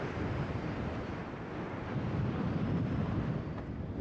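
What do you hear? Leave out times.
Strong wind buffeting the microphone, with waves breaking and washing over a rocky reef; the wind rises and falls in gusts.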